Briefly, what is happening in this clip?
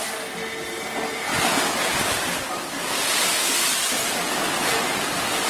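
Rough sea breaking against a motor boat's hull.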